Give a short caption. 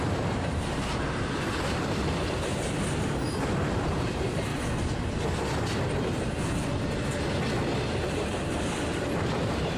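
Double-stack intermodal freight train's loaded well cars rolling steadily past, wheels clacking over the rail joints, with faint high-pitched wheel squeals at times.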